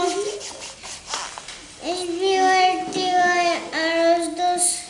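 A young child singing in three phrases with long held notes.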